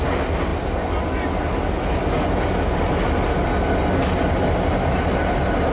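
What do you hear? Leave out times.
Freight train led by a BNSF GP39E diesel locomotive passing close by.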